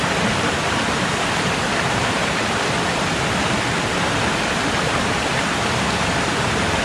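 Shallow rocky mountain stream running over stones, a steady even rush of water.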